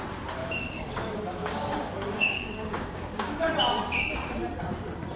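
Table tennis balls clicking off bats and tables in rallies, an irregular run of sharp pings several times a second, with voices murmuring in the hall.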